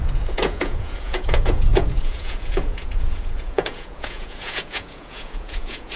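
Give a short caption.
Metal wood-stove pipe sections knocking and clinking as they are fitted together and seated in the tent's stove jack, a handful of sharp knocks spread through, over wind rumbling on the microphone.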